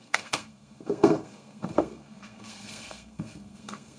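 Light handling sounds: a few short clicks and knocks as a plastic CD jewel case is moved and set down on a pile of printed paper, with a soft paper rustle about three seconds in.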